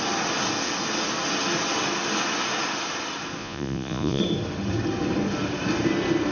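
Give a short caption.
A steady rushing noise in a sound-design soundtrack, heaviest in the hiss.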